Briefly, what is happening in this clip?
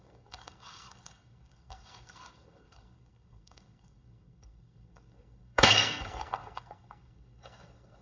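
Whole red dragon fruit handled with gloved hands on an ice-cream-roll cold plate, giving soft rustles and taps.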